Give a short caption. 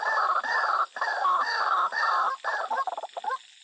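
White-breasted waterhen calling.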